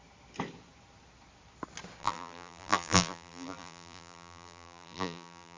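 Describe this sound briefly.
Tennis ball and racket impacts: an irregular series of sharp knocks and thuds as the ball is struck and bounces.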